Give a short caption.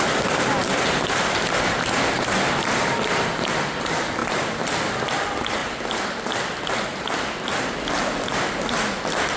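Concert-hall audience applauding after the piece.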